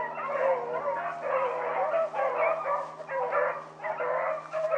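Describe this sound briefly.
A pack of rabbit hounds baying without a break as they run a rabbit's track. Many voices overlap in a dense run of short yelps and bawls.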